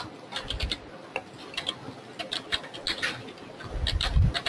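Computer keyboard being typed on: scattered, faint key clicks, with a louder click about three seconds in and a quicker run of keystrokes near the end.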